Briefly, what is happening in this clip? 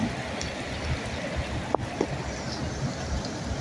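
Steady low rumble of a car driving through floodwater, with water rushing and sloshing around it, heard from inside the cabin.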